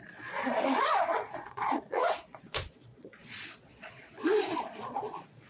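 The long zipper of a soft recurve bow case being unzipped in a series of short pulls, about five strokes, with a sharp click about halfway through.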